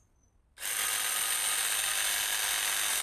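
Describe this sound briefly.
Cordless jigsaw running.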